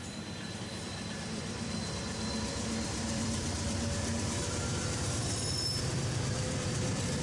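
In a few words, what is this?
freight train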